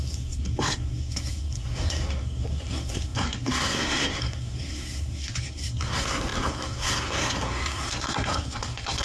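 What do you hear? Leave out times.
Dry chunks of baking soda and gym chalk with a crisp cornstarch crust being crushed and crumbled by hand, giving soft crackling and crunching at irregular intervals.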